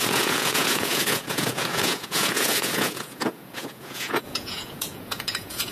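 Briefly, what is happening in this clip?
Paper towels crinkling and rubbing as greasy bicycle hub parts and the hub axle are wiped clean.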